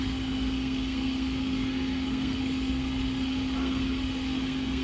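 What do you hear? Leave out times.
Steady mechanical hum of a running motor, holding one constant pitch with no change in level.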